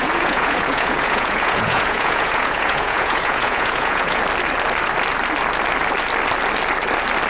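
Studio audience applauding steadily: a dense patter of many hands clapping.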